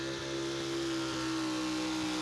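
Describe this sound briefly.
Supercharged engine of a super modified four-wheel-drive pulling truck at full throttle under load, its pitch climbing.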